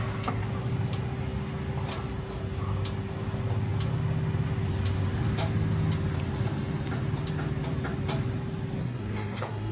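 Sparse, irregular small clicks and taps from hands working the wires and battery in a motorcycle's battery compartment, over a steady low hum.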